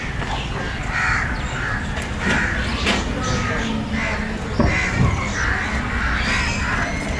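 Crows cawing over and over, with a single knock about five seconds in.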